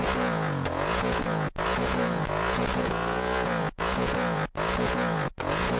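Royal Enfield Continental GT 650 parallel-twin, Code 6 tuned and fitted with a Moto Torque aftermarket exhaust, being blipped repeatedly, the revs rising and falling about once a second. The throttle blips are meant to draw out the tune's pops on the overrun. The sound cuts out abruptly for an instant several times.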